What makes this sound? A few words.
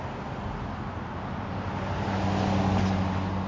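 car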